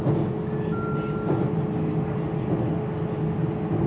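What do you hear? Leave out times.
Electric train running at speed, heard from inside the front cab: a steady rumble of wheels on rail with a constant motor hum and light clicks from the track.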